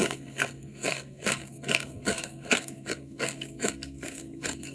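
A person chewing a mouthful of kettle-cooked potato chips, with steady crisp crunches about two to three times a second.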